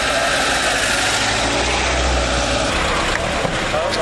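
Steady motor-vehicle engine and road noise.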